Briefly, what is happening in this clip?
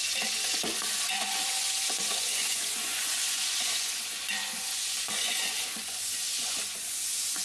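Beef pieces on the bone sizzling in hot oil in a metal pot.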